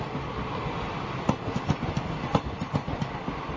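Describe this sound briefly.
Blue Indian Railways passenger coaches of an express train rolling past close by, their wheels clattering over the rail joints in a continuous run of knocks over a steady rumble.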